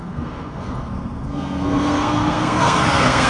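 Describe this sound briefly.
A car's engine pulling hard through two accelerations, each bringing a swelling rush of road and wind noise that fades again. The first surge is the louder and longer.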